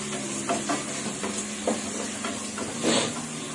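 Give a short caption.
Wooden spatula stirring onions, tomatoes and green chillies frying in oil in an aluminium pressure cooker, over a steady soft sizzle. A few sharper knocks of the spatula against the pot stand out.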